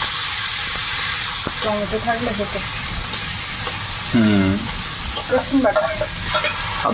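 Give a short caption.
Whole spices (dried red chillies, bay leaves and panch phoron) sizzling in hot oil in a metal kadai while being stirred with a metal spatula, with a steady hiss and several sharp clicks of the spatula against the pan.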